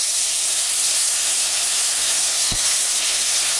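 Hot oil in a kadai sizzling loudly as wet ground spice paste is poured into it, a steady hiss with a single light knock about two and a half seconds in.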